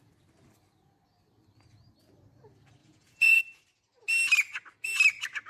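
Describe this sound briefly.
Grey francolin calling.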